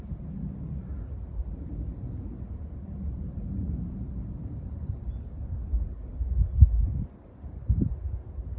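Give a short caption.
Outdoor ambience of insects chirping steadily at a high pitch.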